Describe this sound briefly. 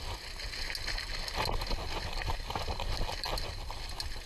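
A mountain bike ridden over a rough dirt trail, its frame and parts rattling and knocking irregularly over bumps, with a steady low rumble underneath.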